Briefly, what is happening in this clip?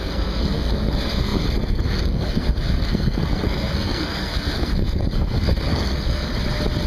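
A vintage harbour tug's engine running under way while its propeller churns up the water at the stern. Wind buffets the microphone throughout.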